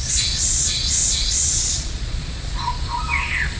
Beitou, Taipei - Morning
Morning in the park, Sony PCM D50 + Soundman OKM II
台北市 (Taipei City), 中華民國, 22 June 2012